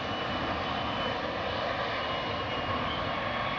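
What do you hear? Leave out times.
Distant jet engines of an Airbus A330 on the runway: a steady, continuous rumble with a faint whine that rises slowly in pitch.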